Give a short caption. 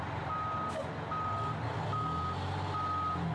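Fire engine reversing.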